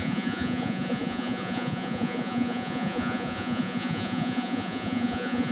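Tosun Vega-S hay grinder running under load, grinding straw and blowing it out of its discharge spout: a steady machine hum with one strong low tone and a rough rushing layer beneath, unchanging throughout.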